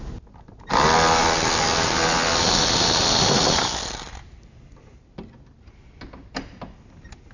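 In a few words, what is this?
electric ratchet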